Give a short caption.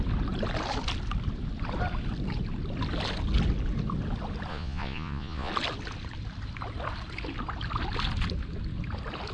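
Kayak paddle strokes dipping and splashing, with water dripping and trickling around the kayak and a couple of sharp knocks.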